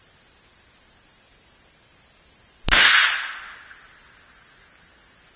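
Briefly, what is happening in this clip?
A single shot from a Rock Island Armory 1911 pistol in 9mm.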